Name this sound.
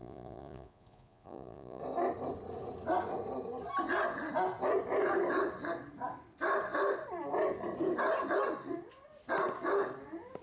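dog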